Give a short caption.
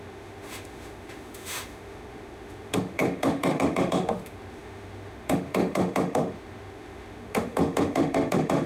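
Mallet driving a gouge into a green birch bowl blank: bursts of quick, sharp taps, several strikes each, with short pauses between bursts as the carver repositions the gouge.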